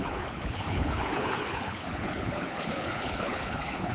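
Steady rushing noise of sea wind and small waves washing on a sandy beach, with wind buffeting the microphone.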